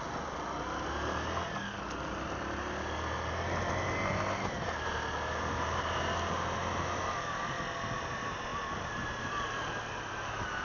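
Motorcycle engine pulling away from a stop and accelerating through the gears: its pitch climbs, drops at a gear change about one and a half seconds in and again about four and a half seconds in, then settles into a steadier cruise. Wind and street traffic noise run underneath.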